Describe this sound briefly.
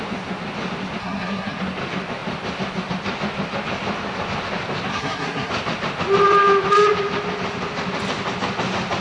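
Steam locomotive hauling a freight train, its exhaust beats coming fast and steady and growing louder as it approaches.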